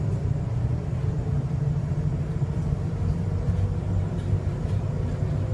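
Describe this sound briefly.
Bombardier Innovia APM 100 rubber-tyred people mover running along its guideway, heard from inside the carriage. A steady low drone comes from the tyres and running gear.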